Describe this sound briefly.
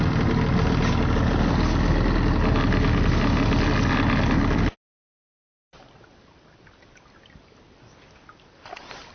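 Outboard motor running at a steady speed, pushing an inflatable boat along, with water rushing past the hull.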